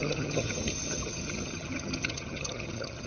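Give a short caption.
Scuba regulator breathing heard through an underwater camera housing.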